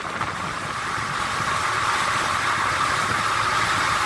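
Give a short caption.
Steady running noise of a motor boat underway, mixed with wind buffeting the microphone.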